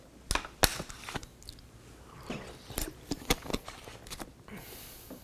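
Bible pages being turned: a scatter of short, sharp crackles and rustles of thin paper.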